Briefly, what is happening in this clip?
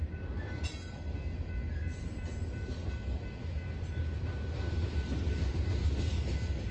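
Freight train's tank cars and covered hoppers rolling past: a steady rumble of steel wheels on rail, with a few sharp clacks and a thin steady high tone.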